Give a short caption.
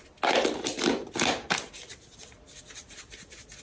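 Ultra-fine glitter shaken and tapped out of a plastic jar.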